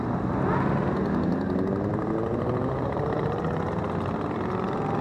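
Parade of motorcycles riding past one after another, their engines running, with one engine note climbing steadily in pitch through the second half as a bike accelerates.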